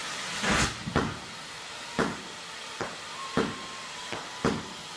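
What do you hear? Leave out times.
Firework ground fountains hissing steadily.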